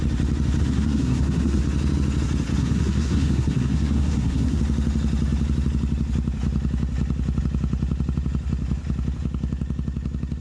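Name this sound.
motorcycle engine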